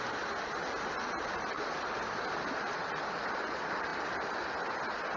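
Shallow creek rippling over rocks, a steady rush of running water, with a short faint high peep about one and a half seconds in.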